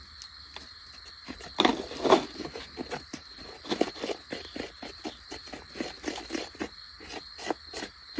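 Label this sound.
stir stick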